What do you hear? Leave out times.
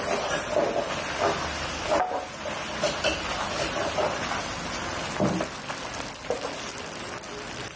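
Spaghetti frying in a non-stick wok, tossed and stirred with a spatula: a steady sizzle with scattered scrapes and knocks of the spatula against the pan.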